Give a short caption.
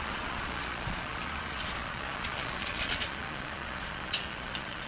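Hot oil sizzling steadily in a pot as meatballs and sausages deep-fry, with a few sharp clicks of metal tongs against the pot and the wire rack.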